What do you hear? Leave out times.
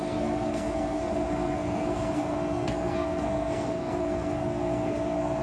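MTR M-Train electric multiple unit heard from inside the carriage: a steady whine of several tones from the traction equipment over the rumble of the wheels on the rails, as the train runs into a station platform.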